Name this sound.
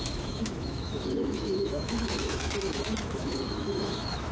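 pigeon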